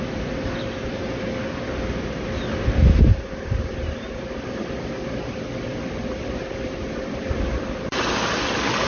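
Low steady outdoor rumble with a faint steady hum, and a brief low thump about three seconds in. Near the end the sound changes suddenly to the even hiss of water splashing down a small rocky pond waterfall.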